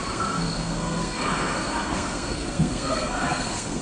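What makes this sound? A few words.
insect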